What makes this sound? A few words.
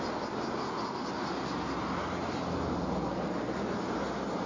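ambience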